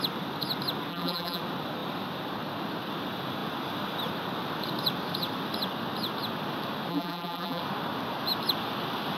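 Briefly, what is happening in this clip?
Short, high bird chirps come scattered singly and in small clusters over a steady background hiss.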